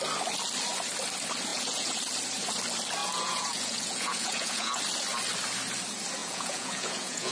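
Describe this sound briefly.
Steady trickling, splashing water on a pond where domestic geese are bathing, with a few brief faint goose calls.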